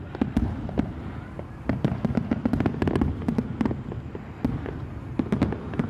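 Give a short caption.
Fireworks display: aerial shells bursting in a dense, continuous barrage of sharp bangs and crackles, one after another with hardly a break, over a low rumble.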